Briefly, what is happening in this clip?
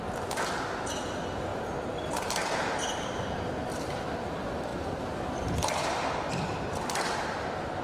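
Squash rally: about a dozen sharp smacks of rackets on the ball and the ball striking the court walls, spaced irregularly and echoing in the hall, with a few short shoe squeaks on the court floor.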